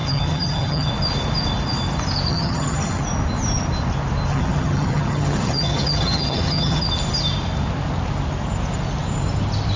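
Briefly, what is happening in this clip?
An excavator's diesel engine idles with a steady low hum.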